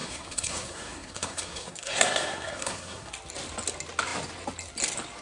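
Irregular footsteps and handling rustle as someone walks through a house carrying a phone, over a faint steady low hum that stops near the end.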